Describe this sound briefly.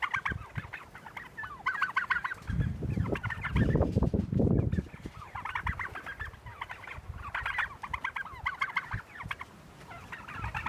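A large flock of heritage turkeys calling all around: a steady chatter of short, rattling clucks and gobbles from many birds.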